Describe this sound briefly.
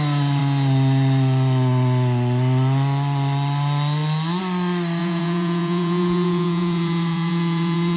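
Gas chainsaw bucking a red oak log.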